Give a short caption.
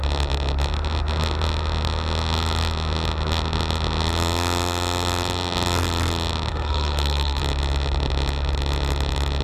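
ATV engine running steadily as the quad rolls slowly over a dirt lot, with a deep constant rumble.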